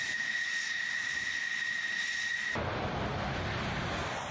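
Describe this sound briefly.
F-16 Fighting Falcon jet engine running: a loud rushing jet noise with a steady high-pitched turbine whine.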